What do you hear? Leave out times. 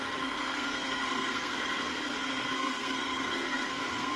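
Drill press running at constant speed with a steady whine while a 7/64-inch bit drills through a metal bracket.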